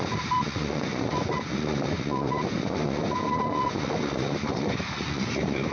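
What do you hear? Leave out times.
Hourly time-signal pips from a Degen portable radio tuned to a weak, distant FM station.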